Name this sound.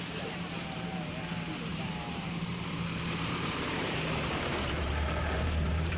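vehicle engine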